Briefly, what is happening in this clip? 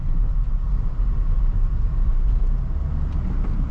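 Renault Trafic van driving along: steady low engine and road rumble.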